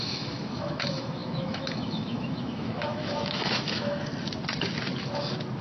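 Small, scattered clicks and light taps of a tiny plastic spoon working in a plastic Popin' Cookin' candy-kit tray, against a low steady hiss.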